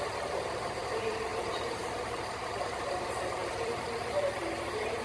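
Underfloor diesel engine of a Class 170 Turbostar diesel multiple unit running steadily.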